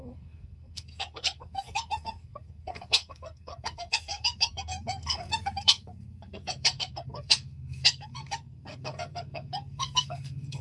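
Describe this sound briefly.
Asian palm civets play-fighting, giving quick runs of short, sharp clucking and chattering calls.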